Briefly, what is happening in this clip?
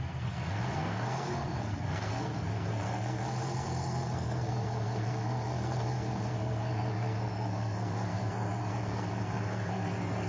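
Truck engines revving hard in a demolition derby.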